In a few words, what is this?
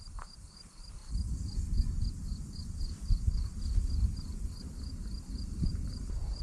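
cricket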